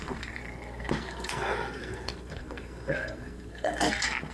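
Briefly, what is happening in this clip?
A lime wedge squeezed by hand over a fish taco: quiet wet squishes and drips of juice, with scattered small clicks and taps.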